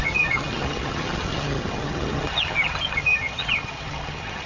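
A small bird chirping a short phrase of quick high chirps, heard twice, over a low rumble that cuts off abruptly about halfway through.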